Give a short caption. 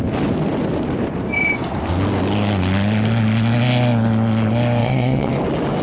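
Rally car on a gravel stage accelerating hard towards and past the listener, tyres and gravel hissing.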